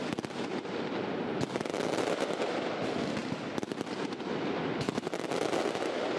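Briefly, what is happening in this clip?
Aerial fireworks barrage: gold shells bursting and crackling without a break, many sharp reports overlapping into one continuous, dense din.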